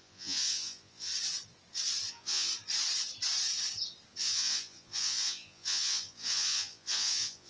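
A child's hand stroking a cat's fur: a regular brushing hiss, about two strokes a second.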